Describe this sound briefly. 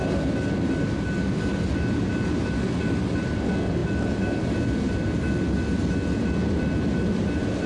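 Ballast hopper cars of a freight train rolling past at a steady pace, wheels clattering over the rails with a constant rumble, and a thin steady high tone running over it.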